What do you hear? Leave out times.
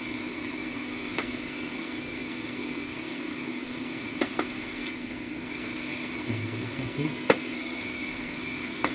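Hot air rework station blowing steadily, a constant whooshing hiss with a low hum, while corroded liquid-damaged components are heated off a MacBook Pro logic board. A few sharp clicks from tweezers touching the board.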